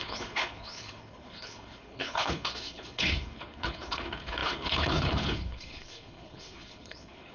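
A door being handled: a sharp click about two and a half seconds in, then louder clicks and a heavy knock about four and a half seconds in, like a latch and the door moving. Short rising bird chirps recur in the background.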